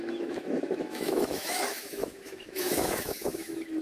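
Corded electric drill running and boring a pilot hole into a wooden plank, its motor holding a steady whine with two long, louder spells as the bit cuts into the wood.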